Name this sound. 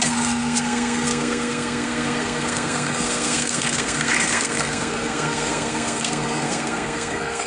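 jackhammer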